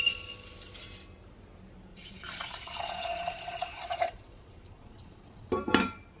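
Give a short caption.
A ringing clink.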